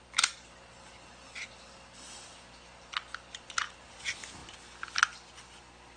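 Wire-bristle slicker brush scratching through a dog's coat in short, irregular strokes, several scratches with the loudest a little past five seconds in.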